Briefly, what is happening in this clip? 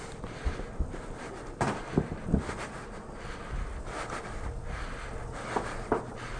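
Wind rumbling on the microphone.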